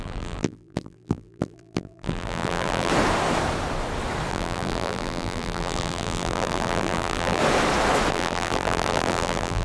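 Open-ocean waves and wind, a steady rushing that swells and eases. Just before the rush begins, there is a quick run of about six sharp clicks.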